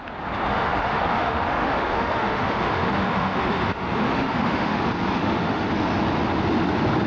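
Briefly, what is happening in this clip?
MBTA Red Line subway train running close past the platform.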